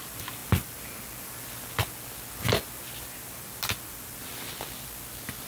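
A few sharp clicks and taps from hands handling a Nikon DSLR camera body, about four in all, spaced roughly a second apart, the loudest a little past two and a half seconds in.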